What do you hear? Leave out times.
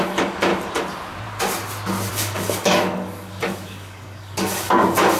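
A paintbrush scrubbing grill cleaner onto the greasy inside of a stainless-steel gas grill: irregular rubbing and scraping brush strokes against the metal.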